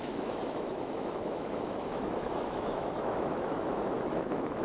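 Steady rushing road noise of a car driving on a wet road: tyre hiss mixed with wind.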